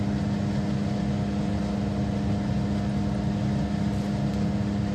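Steady machine hum with a low rumble, holding one pitch throughout.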